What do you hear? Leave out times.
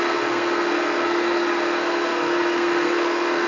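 Milling machine spindle running steadily with an end mill turning, as the table is raised to touch the cutter off on the workpiece.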